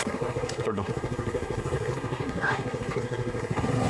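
A motor vehicle's engine running steadily, a fast, even low pulse with a steady hum above it. A short rising-and-falling cry comes about a second in.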